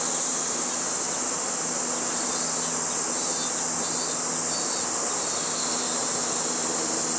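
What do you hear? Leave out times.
A steady, high-pitched chorus of shrilling insects.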